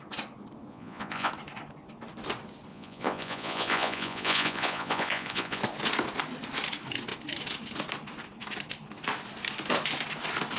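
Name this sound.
packaging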